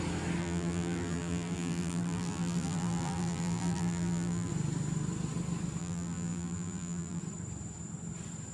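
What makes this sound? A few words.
engine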